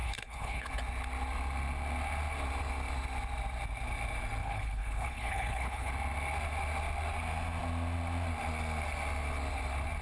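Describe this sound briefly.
Cagiva Elefant 900's Ducati V-twin engine running at low speed under a heavy low rumble, its pitch rising and falling a few times as the throttle is worked.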